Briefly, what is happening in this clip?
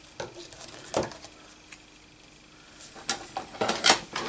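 Small pieces of stamped card stock being trimmed and handled on a craft mat.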